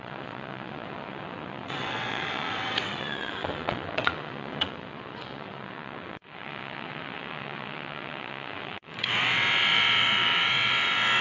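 Dingling electric hair clipper running with a steady buzz as it trims a beard, starting loud about three-quarters of the way in. Before that, a steady hiss with a few clicks.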